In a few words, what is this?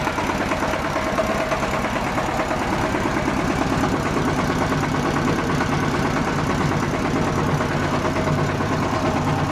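diesel engine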